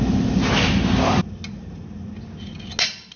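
A single sharp snap of a spring-loaded automatic center punch, about two and a half seconds in, dimpling the marked center point on steel ready for drilling. Before it, a steady low workshop hum drops away about a second in.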